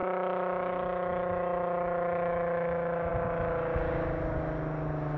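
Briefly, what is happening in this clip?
12-valve VR6 engine accelerating hard through the gears.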